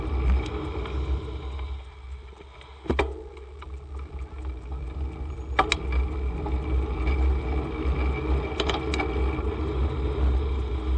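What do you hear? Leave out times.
Street traffic and road noise heard while cycling through a city: a steady low rumble with car engines and tyres, and scattered sharp clicks and knocks.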